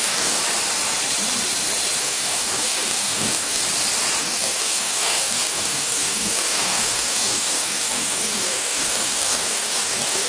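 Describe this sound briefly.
Gravity-feed airbrush spraying a coat of flat clear lacquer: a loud, steady hiss of compressed air and paint mist.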